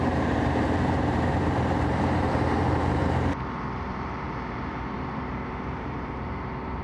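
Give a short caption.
Deutz-Fahr M 2385 combine harvester running steadily while harvesting barley, its diesel engine and threshing machinery making a constant drone.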